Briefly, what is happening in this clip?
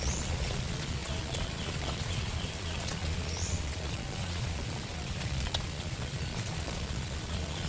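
Light rain pattering steadily on a pond's surface and the bankside plants, with a low rumble under it. A few short, high animal calls come through now and then, along with two brief rapid trills.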